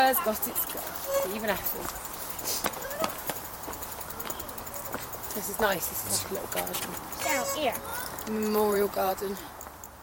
Efford Walk Two: Graveyard by night - Graveyard by night